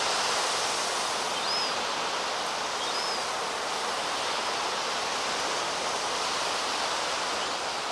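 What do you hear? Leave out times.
Steady wash of North Sea surf on a sandy beach, with a juvenile herring gull giving several short, thin, high begging whistles now and then.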